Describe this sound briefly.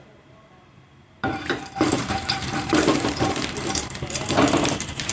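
Olive oil heating in a nonstick wok, sizzling.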